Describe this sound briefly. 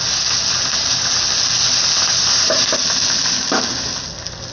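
Food sizzling in a hot frying pan, a steady high hiss.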